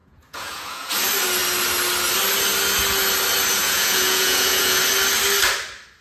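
Drill driver running at speed, driving a deck screw into the wooden bunk-bed frame, with a steady whine. It starts softly about half a second in, runs at full speed from about a second and a half, and stops about five and a half seconds in.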